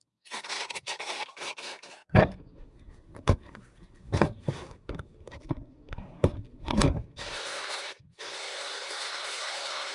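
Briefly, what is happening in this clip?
A long-handled hand tool scrapes and rakes soil and leaf litter along a concrete kerb, with irregular scratchy strokes and a few heavier knocks.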